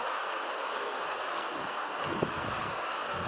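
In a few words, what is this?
river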